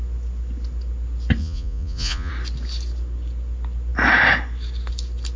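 Small handling noises of fingers pressing painter's tape and a metal ramrod against an anvil: a sharp click, faint ticks and a short rustle about four seconds in, over a steady low hum.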